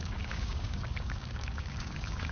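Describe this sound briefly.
Mutton curry simmering in a skillet over a wood campfire: steady bubbling with many small pops and crackles, over a low rumble.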